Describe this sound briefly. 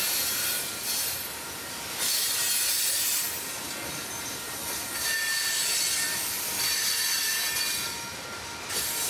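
Freight train of coal hopper cars rolling past close by.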